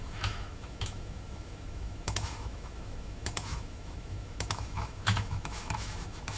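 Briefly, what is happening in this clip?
Computer keyboard and mouse clicks, scattered and irregular.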